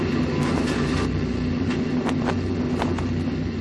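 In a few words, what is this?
engine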